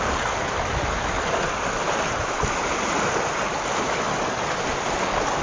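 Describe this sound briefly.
Steady rushing of a flood-swollen river's fast current.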